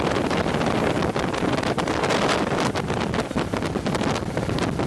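Heavy wind buffeting the microphone on a ski boat running at speed, in irregular gusts, with the rumble of the boat's engine and hull underneath.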